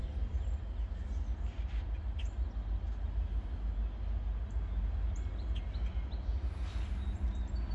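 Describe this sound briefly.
Norfolk Southern 1014's diesel locomotive approaching at the head of a freight train, a low rumble growing steadily louder, with birds chirping.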